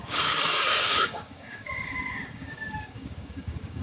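A vaper's breath on a single-battery tube mechanical mod: one loud airy hiss about a second long near the start, then faint thin whistling tones.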